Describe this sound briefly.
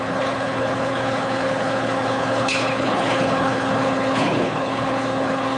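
Catalytic converter guillotine in operation: a steady machine hum with several sharp metallic impacts, about four in all, as converter shells are chopped.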